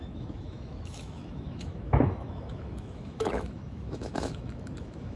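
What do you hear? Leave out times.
Cats eating kibble and wet food from a dish: a few scattered knocks and crunches.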